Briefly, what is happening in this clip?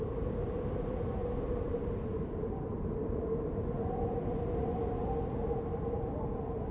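A steady, even rumble with a held hum through it, like a running vehicle. It starts abruptly out of silence.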